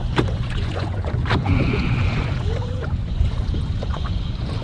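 Steady low rumble of wind on the microphone over choppy water lapping at the boat, with a few sharp clicks.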